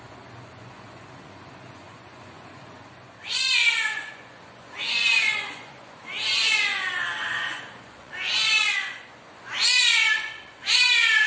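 Domestic cat's mating call: a run of six drawn-out meows about a second apart, each sliding down in pitch, beginning about three and a half seconds in over a low steady hum. The third call is held longer than the rest.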